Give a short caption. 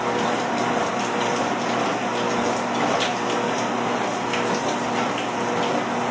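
Steady rain falling, with a treadmill's motor and belt running underneath as a steady hum.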